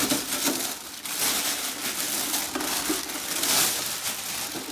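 Plastic bag crinkling and rustling around a printer as it is lifted out of a cardboard box, with a low bump right at the start.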